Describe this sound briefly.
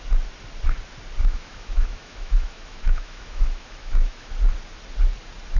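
Footsteps of someone walking on a gravel-and-rock breakwater.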